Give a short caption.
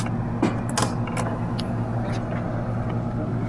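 A steady low electrical mains hum, with scattered sharp clicks and taps.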